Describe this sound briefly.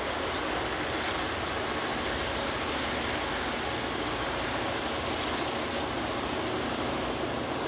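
Victorian Railways B class diesel-electric locomotives, with EMD 567 two-stroke engines, running steadily as they approach.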